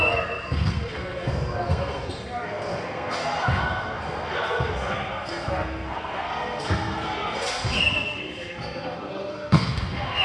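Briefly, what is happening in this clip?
Volleyballs being struck and bouncing on a gym floor, sharp echoing thumps, over players' voices calling out across a large hall.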